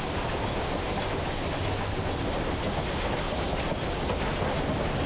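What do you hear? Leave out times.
Polson 70 steam locomotive running along the track, heard from inside its cab: a steady, loud rumble and clatter of wheels and running gear on the rails.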